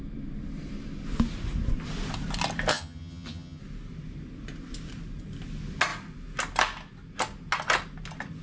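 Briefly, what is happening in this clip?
Scattered clicks, knocks and handling noise of someone moving about a small room with a handheld camera, over a low steady hum.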